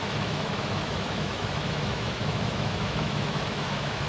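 Steady noise: an even hiss with a low hum underneath, no ticks, beats or tones.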